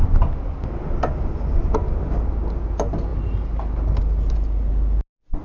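Light metallic clicks and key jingles from a motorcycle's locking fuel-tank cap and key being handled during refuelling, over a low steady rumble. Near the end the sound cuts out briefly and something much louder begins.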